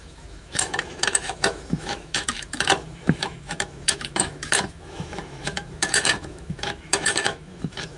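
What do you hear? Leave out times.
Irregular metallic clicks and taps of an adjustable wrench working a fuel-line fitting on a stopped Petter diesel engine, with short pauses between bursts.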